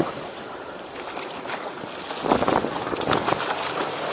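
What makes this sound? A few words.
fish splashing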